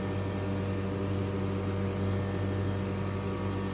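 Double-sided etching machine running, a steady low hum with a few faint higher tones that does not change.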